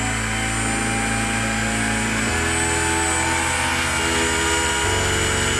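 Turnigy G-46 brushless outrunner motor spinning a 12x10 propeller on a thrust stand under load, its whine slowly rising in pitch as the throttle is raised, over the steady rush of the prop wash.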